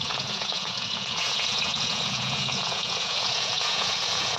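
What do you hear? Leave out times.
Hilsa fish steaks frying in hot mustard oil in a wok.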